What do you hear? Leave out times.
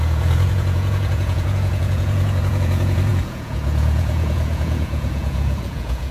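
Kubota DC70 combine harvester's diesel engine running steadily as the tracked machine drives off.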